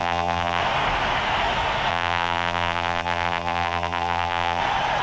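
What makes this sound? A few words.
crowd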